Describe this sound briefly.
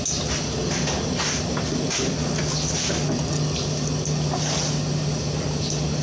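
Small knife paring and scraping the skin off young palm seeds.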